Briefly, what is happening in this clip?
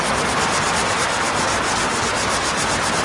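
Hand wet-sanding of old painted sheet-metal body panels: a small piece of abrasive paper rubbed back and forth over the paint in rapid short strokes, a continuous scratchy rasp.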